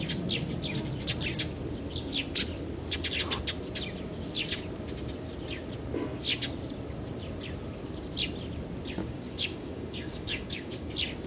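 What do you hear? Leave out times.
Small songbirds chirping and singing, a dense run of short, quick calls and trills, with a faint low background noise underneath.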